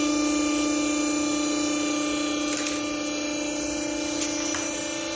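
Vertical hydraulic clothing baler's power unit running with a steady hum, with a couple of light knocks about two and a half and four and a half seconds in.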